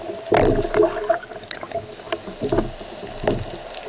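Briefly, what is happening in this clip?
Underwater sound picked up by a camera in its housing during a spearfishing dive: a steady hum with scattered sharp knocks and bubbling gurgles as the diver handles his speargun and catch.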